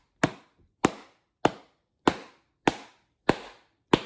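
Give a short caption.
Wooden glove mallet pounding the pocket of a water-soaked leather Rawlings Pro Preferred baseball glove to shape it.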